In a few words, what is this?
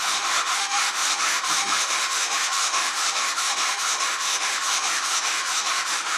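hand sanding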